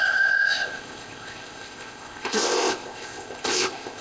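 A man spitting out a mouthful of prickly pear seeds: two forceful spits, the first about two and a half seconds in, the second about a second later. At the start a chicken gives one drawn-out call.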